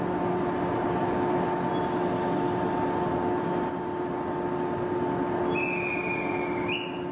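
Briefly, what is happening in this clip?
Electric commuter train standing at the platform, its onboard equipment humming steadily at a few fixed pitches.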